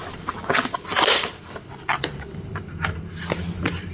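Handling noises while working on an e-bike: a few light clicks and taps, with one sharper knock about a second in.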